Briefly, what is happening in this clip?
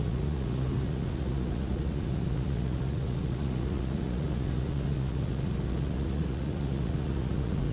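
Helicopter in flight, heard from inside the cabin: a steady, loud mix of engine and rotor noise with a strong low hum.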